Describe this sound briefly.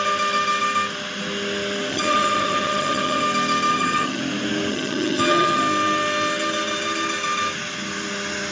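CNC router carving a door panel.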